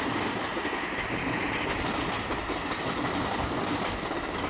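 A train running past on the tracks: a steady running noise of wheels on rail with faint repeated clicks.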